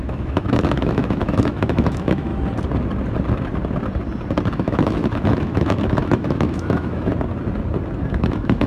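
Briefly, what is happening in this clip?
Fireworks display.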